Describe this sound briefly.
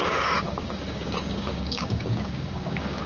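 Close-up eating sounds from someone eating meat and rice by hand: wet chewing and mouth smacks with small clicks.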